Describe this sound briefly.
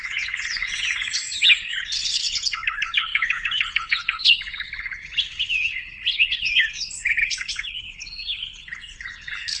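Several songbirds singing and chirping together, with high-pitched overlapping phrases and trills.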